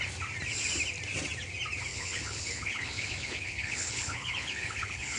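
A shed full of broiler chickens clucking and cheeping, many short calls overlapping in a steady chatter.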